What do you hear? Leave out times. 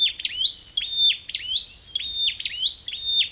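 Flowerpecker (chim sâu đầu đỏ) calling.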